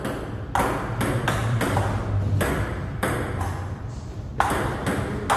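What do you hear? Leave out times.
Table tennis rally.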